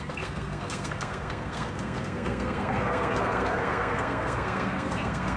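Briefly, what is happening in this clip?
Chickens calling, with many short, high chirps and clucks scattered throughout over a steady low hum.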